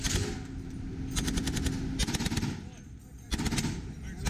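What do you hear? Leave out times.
M240B light machine guns and an M2HB .50-caliber heavy machine gun firing repeated short bursts of rapid automatic fire, with brief pauses between bursts.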